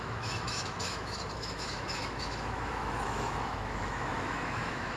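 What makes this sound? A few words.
wind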